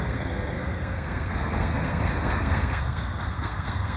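Freight train cars rolling past, a steady loud rumble of steel wheels on the rails with some clickety-clack, as an autorack and then boxcars go by.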